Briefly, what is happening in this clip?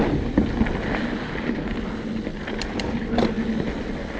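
Mountain bike rolling over a rough dirt trail: steady tyre and rolling noise, with frequent sharp knocks and rattles from the bike over bumps and roots.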